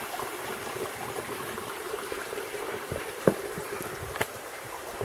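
Shallow mountain stream trickling and gurgling over rocks, a steady watery rush, broken by two sharp clicks about three and four seconds in.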